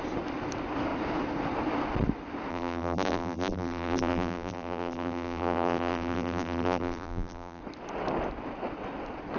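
Wind noise on a bicycle-mounted camera's microphone and tyre hiss on a wet road, with the steady hum of a car engine following close behind. A few brief knocks from the bike jolting over the rough road surface come around the middle.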